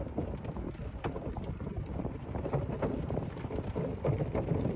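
Wind buffeting the microphone over the steady low rumble of a golf cart's tyres rolling across wooden bridge planks, with many faint clicks from the boards.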